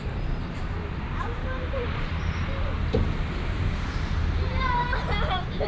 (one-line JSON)
{"title": "信義公園, Banqiao Dist., New Taipei City - walking in the Park", "date": "2017-04-30 16:39:00", "description": "walking in the Park, Traffic sound, Child, sound of the birds", "latitude": "25.00", "longitude": "121.46", "altitude": "22", "timezone": "Asia/Taipei"}